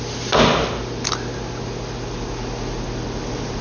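A single sharp knock about half a second in, followed by a fainter click, over quiet room tone with a low steady hum.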